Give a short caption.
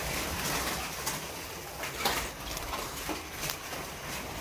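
A flock of small caged songbirds in an aviary: scattered short chirps and wing flutters as the birds fly between perches, over a steady hiss.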